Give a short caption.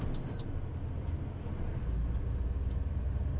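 Cab noise of a Hino 500 truck's diesel engine pulling at low speed, a steady low rumble whose note shifts a few times.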